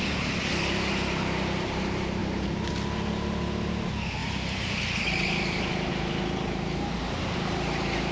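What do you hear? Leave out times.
Racing kart's engine running hard, its pitch dropping and climbing again several times as the kart brakes and accelerates through corners.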